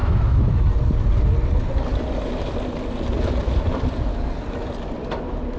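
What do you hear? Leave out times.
Road noise heard from a moving bicycle: a steady wind rumble on the action-camera microphone, with traffic around.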